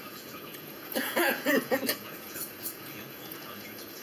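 A short burst of a person's voice, about a second long, starting about a second in, over a steady low hum.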